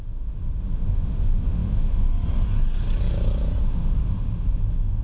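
A car heard from inside while it drives along a street: a steady low engine and road rumble, with a rushing noise that swells about two and a half to three and a half seconds in.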